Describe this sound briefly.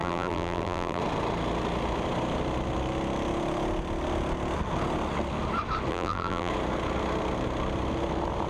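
Racing go-kart engine heard from the driver's seat at full race pace, its pitch rising and falling in long sweeps with the throttle as the kart laps the track, over a steady low rumble.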